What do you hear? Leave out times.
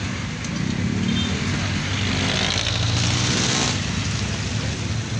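Road traffic going past, with motor vehicles and motorcycles rising and fading over a steady street rumble.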